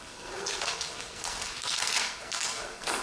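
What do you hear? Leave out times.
Kittens scuffling in play: an uneven run of short scratchy rustles and scrapes, claws catching on cardboard and sisal and paws skittering on a wood floor.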